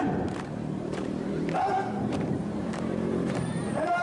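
Loud shouted drill calls over a squad marching in step: one call at the start and another about two seconds in, with the regular stamp of feet on paving, a little under two a second, between them and a steady low hum underneath.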